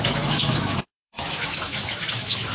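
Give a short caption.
Knife scraping the wet seeds and pulp out of a melon half, with small scattered clicks.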